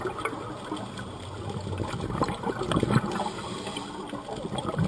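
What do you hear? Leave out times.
A scuba diver breathing through a regulator underwater, heard through the camera's housing.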